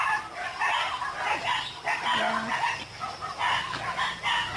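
Chickens clucking, short irregular calls scattered throughout.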